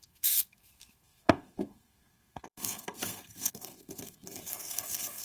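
A short burst of WD-40 aerosol spray hissing onto the disassembled ratchet parts, then a couple of small clicks. After that comes irregular scraping as grimy old grease is scraped out of the ratchet head with a flat hand scraper.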